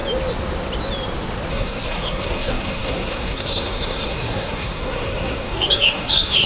This recording was taken using a Zoom H4N Pro. It was recorded at North Wood part of the Forestry England Haldon Forest but this area is seldom visited although there is an occasional pheasant shoot here. Insects can be heard on the brambles and scrubby edges of the forest tracks and birds including a raven in the distance, can be heard. This recording is part of a series of recordings that will be taken across the landscape, Devon Wildland, to highlight the soundscape that wildlife experience and highlight any potential soundscape barriers that may effect connectivity for wildlife.